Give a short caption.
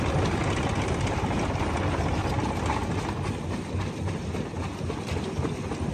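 Jaw crusher running and breaking rocks: a steady rumbling clatter of dense cracking and rattling stone.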